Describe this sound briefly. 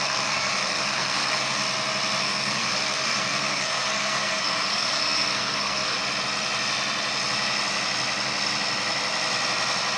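A 1977 International 986 tractor's six-cylinder turbo diesel engine running steadily.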